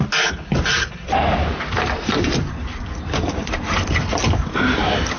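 Handling noise: scattered clicks, rustles and light knocks of hands working plastic wiring-harness connectors and parts at irregular moments.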